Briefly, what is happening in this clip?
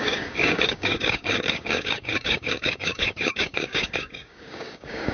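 Hand saw cutting wood in rapid back-and-forth strokes, with a few short pauses between runs.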